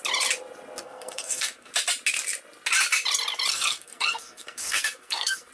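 Irregular clinks, rattles and squeaks of hand tools and screws being handled: cordless drills and screws by a glass jar.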